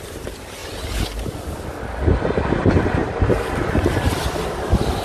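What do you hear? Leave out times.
Wind buffeting the microphone outdoors: an uneven, gusty low rumble that swells and drops from moment to moment.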